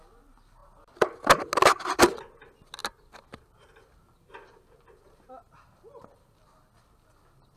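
A quick run of about six sharp, loud knocks close to the microphone, starting about a second in, followed by a few fainter clicks; faint voices in the background.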